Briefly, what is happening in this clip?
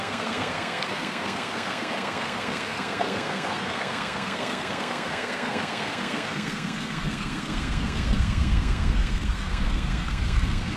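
Mountain stream rushing steadily over rocks.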